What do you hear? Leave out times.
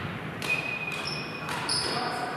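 Badminton play: racket strikes on the shuttlecock and footfalls.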